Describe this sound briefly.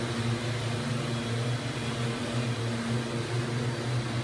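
DX268 two-for-one (TFO) yarn twisting machines running, many spindles turning at once. The sound is a loud, steady mechanical hum: a low drone with a whirring hiss above it.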